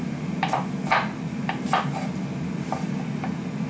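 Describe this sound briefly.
Large kitchen knife chopping a green pepper on a wooden chopping board: irregular runs of sharp knocks as the blade hits the board, over a steady low hum.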